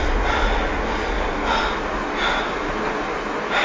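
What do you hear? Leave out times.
A man breathing hard and fast in short gasping breaths after waking with a start.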